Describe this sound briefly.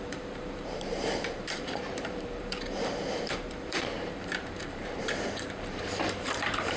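Light, scattered clicks and taps of hard plastic as an Armarauders Bellerophon robot figure's posable fingers are set around its rifle's grip and trigger.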